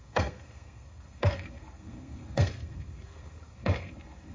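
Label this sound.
sledgehammer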